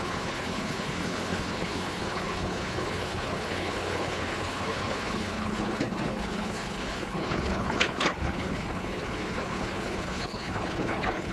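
Hitachi hydraulic excavator's diesel engine running steadily under load while it swings a full bucket of soil over a dump truck, with several knocks and rattles of soil and rock in the second half.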